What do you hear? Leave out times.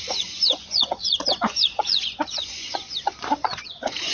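Chicks peeping rapidly and continuously in short high falling notes, with hens clucking now and then, a few times louder and lower.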